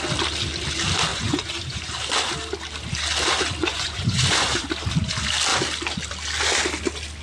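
Muddy water being scooped and thrown out with a container, splashing in a steady rhythm of about one splash a second.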